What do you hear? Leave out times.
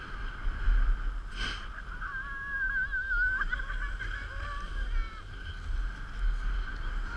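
Wind buffeting the microphone of a GoPro HERO3 during a run down a groomed ski slope, a low rumble that swells and fades, over a steady hiss of sliding on snow.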